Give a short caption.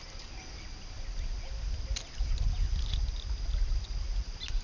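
Wind rumbling on the microphone, with a few small sharp clicks and taps as a fishing lure or snap is handled and clipped onto the line.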